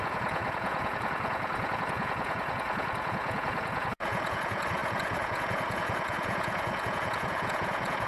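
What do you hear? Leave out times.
Vintage stationary engines running steadily, a fast even beat of firing strokes.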